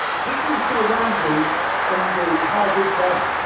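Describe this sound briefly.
Polish 'Slask' class 0-8-0T steam tank locomotive moving slowly.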